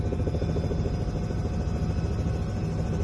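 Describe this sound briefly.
Robinson R66 helicopter in cruise flight, heard from inside the cabin: the Rolls-Royce RR300 turbine and rotor make a loud, steady drone with a constant high whine over it.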